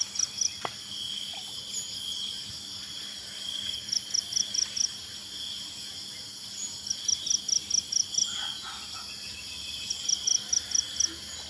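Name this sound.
rooster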